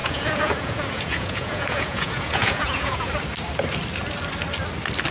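Steady high-pitched insect drone over a low background hiss, with a few light clicks, the sharpest about three and a half seconds in.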